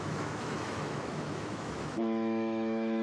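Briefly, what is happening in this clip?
Steady rush of wind and churning water alongside a passing lake freighter, with a faint low hum.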